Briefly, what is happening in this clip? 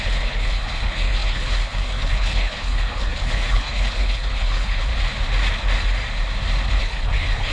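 Steady road and wind noise from a car driving at speed, with a deep low rumble underneath and no distinct events.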